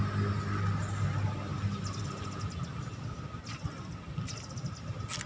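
Outdoor background sound: a low rumble fading out in the first second or so, then a steady faint high note with two short trains of rapid high-pitched ticking and a few sharp clicks.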